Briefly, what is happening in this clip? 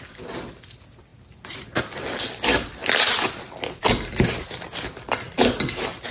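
Hands squeezing, folding and stretching a large mass of glossy slime with clay mixed in, giving irregular sticky crackles and pops.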